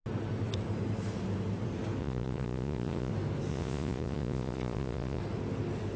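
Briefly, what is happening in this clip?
Steady low droning hum of restaurant background noise, with a few faint clicks.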